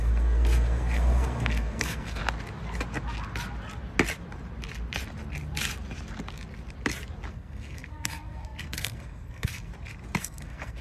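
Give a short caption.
Hand trowel scooping and scraping loose potting soil in a black plastic pot, giving repeated gritty scrapes and sharp ticks as the blade hits soil and the pot.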